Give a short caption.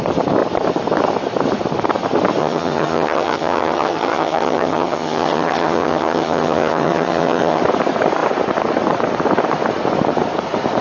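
A car driving steadily, its road noise mixed with wind buffeting a microphone mounted outside the car.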